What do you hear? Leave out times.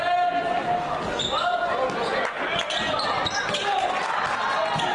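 A basketball being dribbled and bouncing on a hardwood gym floor during play, under steady voices and shouts from players and spectators, echoing in the gym.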